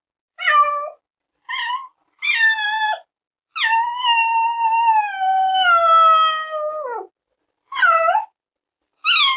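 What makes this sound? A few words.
cat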